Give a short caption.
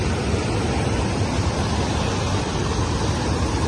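Steady rush of water from a stream tumbling over a small stone weir, with water from a spout splashing into a bucket.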